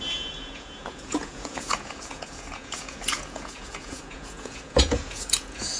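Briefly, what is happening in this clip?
Plastic chopsticks clicking and tapping against a porcelain plate.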